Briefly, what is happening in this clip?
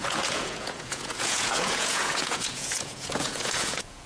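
Old, dry paper documents and cardboard folders being leafed through and shuffled.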